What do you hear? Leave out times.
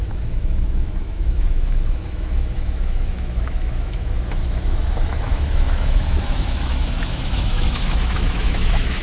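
Dacia Duster 4x4 with a 1.5 diesel, first heard from inside the cabin as a steady low engine and road drone.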